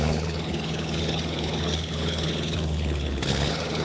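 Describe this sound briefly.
Old farm tractor's diesel engine running under load as its front loader pushes into a pile of straw bales.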